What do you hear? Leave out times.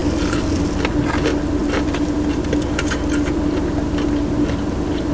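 Close-miked chewing of a breaded chicken tender, with irregular small crunches and clicks, over a steady low hum.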